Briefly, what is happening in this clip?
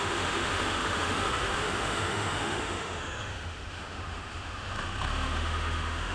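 Terex TLB 740S backhoe loader's diesel engine running through a loading cycle, its pitch rising and falling with a whine as the throttle changes.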